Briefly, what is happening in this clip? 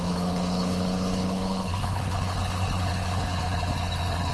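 Yamaha MT-09 Tracer's three-cylinder engine through an Akrapovič titanium full exhaust, running steadily at an easy cruise, its pitch rising and dipping gently as the throttle eases on and off.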